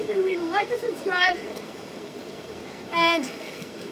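Short, unclear calls from a child's voice: a run of rising and falling calls in the first second and a half, then a short held call about three seconds in.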